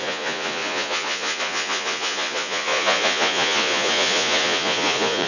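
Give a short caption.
Two GE diesel-electric locomotives, a C44-9W and an ES44DC, run past.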